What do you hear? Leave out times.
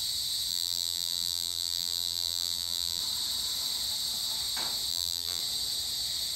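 Steady chorus of crickets and other insects: a continuous high, even shrill, with three or four faint short clicks scattered through it.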